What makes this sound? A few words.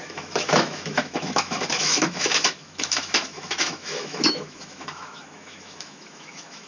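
tool clanking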